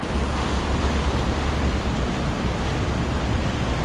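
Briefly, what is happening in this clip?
Sea waves surging and washing against shore rocks, with wind on the microphone.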